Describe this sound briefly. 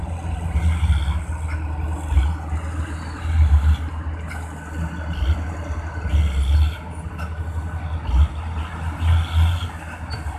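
Heavy diesel engines of a dump truck tipping its load and a working bulldozer: a steady low rumble that swells several times.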